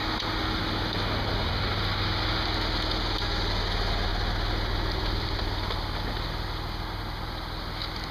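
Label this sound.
engine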